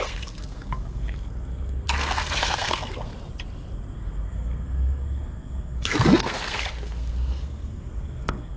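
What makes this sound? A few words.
water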